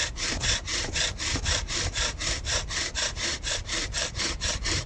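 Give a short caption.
Bow drill in use.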